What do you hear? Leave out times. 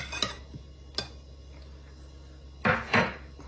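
Kitchenware knocks and clinks as a pizza cup is lifted from a metal muffin pan and set on a glass plate: a few light knocks.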